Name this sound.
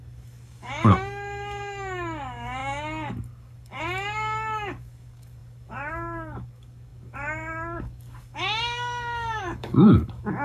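cat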